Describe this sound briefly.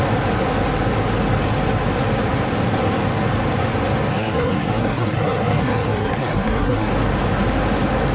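Simulated spacecraft rocket engine firing a long steady burn for translunar injection.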